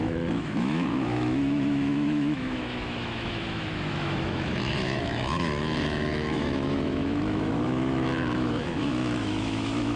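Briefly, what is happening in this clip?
450-class racing quad's single-cylinder four-stroke engine heard from on board, revving up and falling back again and again as the rider accelerates, shifts and backs off for corners on a dirt motocross track.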